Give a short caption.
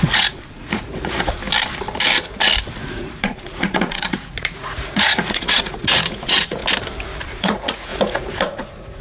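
Ratchet wrench with an E10 external-Torx socket clicking in repeated runs as the throttle-body bolts are undone.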